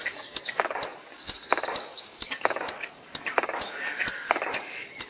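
Short high peeps, likely from mallard ducklings, over a run of sharp irregular clicks several times a second.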